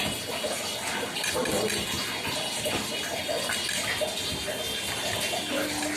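Fingers working hilsa pieces through a wet mustard and poppy-seed paste in a steel dish: soft wet squishing, with a few light clicks against the metal.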